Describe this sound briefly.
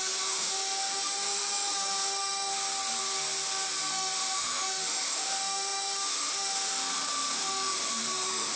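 Air-powered random-orbital sander with a 3000-grit pad wet-sanding the clear coat on a car hood, to bring the gloss back before compounding.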